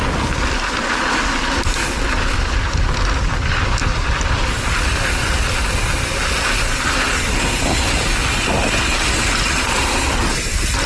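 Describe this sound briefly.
Wind buffeting the microphone of a mountain bike's helmet or handlebar camera, with knobby tyres rolling over loose dirt during a fast descent. Scattered light clicks and rattles come from the bike.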